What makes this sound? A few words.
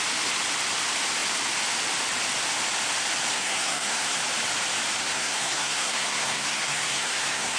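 waterfall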